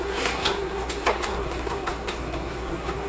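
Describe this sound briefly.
Laptop keyboard keys tapped in scattered, irregular clicks, over a steady faint hum.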